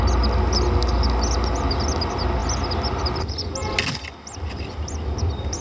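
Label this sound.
bird nestling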